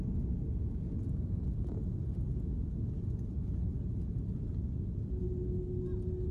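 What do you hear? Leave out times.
Steady low rumble of an airliner rolling along the ground, heard from inside the passenger cabin.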